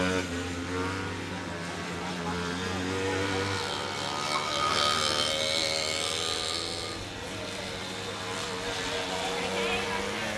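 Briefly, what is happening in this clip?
Racing motorcycles on a grass track, engines revving up and down and swelling as riders pass.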